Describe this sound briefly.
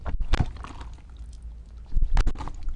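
Clear jelly slime mixed with small foam beads being pressed, folded and stretched by hand, making dense sticky clicks, crackles and crunches in uneven groups, with a few louder squelching presses.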